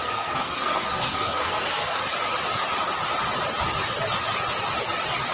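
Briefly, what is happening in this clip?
Steady rain falling on a flooded street and into standing puddles, an even hiss, with a faint steady high tone running under it and a few faint high chirps.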